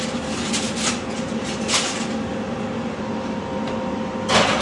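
Aluminium foil crinkling in a few short rustles as it is peeled off a roasting pan, then near the end a louder scrape as the pan slides onto the oven's wire rack, over a faint steady hum.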